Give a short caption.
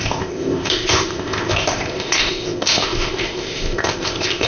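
A piglet eating applesauce from a shallow ceramic bowl: irregular wet smacking and slurping, with sharper clicks of its snout against the bowl. A faint steady hum runs underneath.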